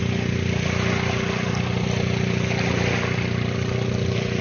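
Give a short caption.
Small waves washing up on a pebbly shore, swelling and fading a few times, over the steady drone of an engine.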